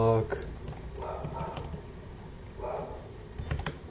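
Computer keyboard typing: scattered key clicks, with one sharper key press near the end. A drawn-out hummed vowel sounds at the very start.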